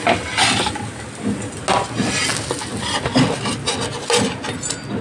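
A flat metal spatula scraping and knocking on an iron tawa as a cooked rice chilla is lifted off it, with a few sharp clinks of metal against crockery as it is set on a plate.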